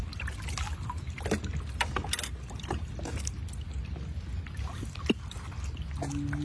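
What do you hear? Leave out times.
Steady wind rumble on the microphone over open water.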